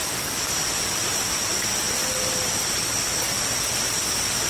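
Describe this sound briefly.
Steady high-pitched chorus of rainforest insects. A few sharp clicks sound over it.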